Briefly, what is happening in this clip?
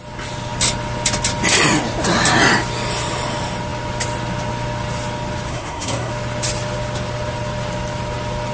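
Steady electrical hum and room noise.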